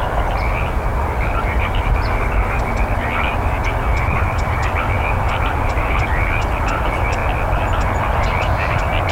St, Point Reyes Station, CA, USA - frogsong pt. reyes station
recording taken on a walking path by the town, near a pond that houses some wildlife. cars on the shoreline highway can be heard in the distance, along with a high-pitched ringing sound I could not identify.